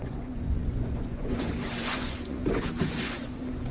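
Bass boat moving slowly on the water, its motor giving a steady low hum and rumble, with wind buffeting the microphone in two gusts, about halfway through and near the end.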